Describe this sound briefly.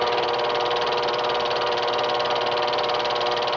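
Movie film projector running: a steady motor hum and mechanical chatter with a few fixed tones, unchanging throughout.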